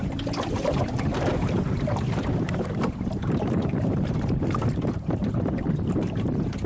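Wind buffeting the microphone over choppy open water: a loud, steady rumble broken by irregular knocks and splashes of water against a small boat.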